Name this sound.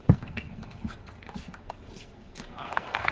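table-tennis ball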